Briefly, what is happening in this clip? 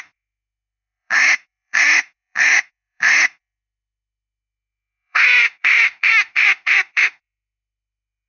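Duck calls played as a hunting lure.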